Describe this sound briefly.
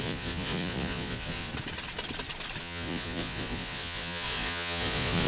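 A de Havilland Tiger Moth's four-cylinder inverted inline engine idling faintly at low revs, with a fine rapid pulsing, during the landing roll on grass.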